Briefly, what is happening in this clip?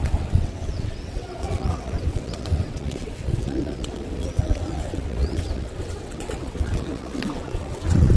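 Open-air ambience of a city square on foot, with faint bird calls over a low, uneven background.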